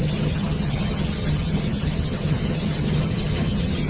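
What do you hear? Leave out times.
A steady high-pitched hiss that does not change, with a few faint soft handling sounds.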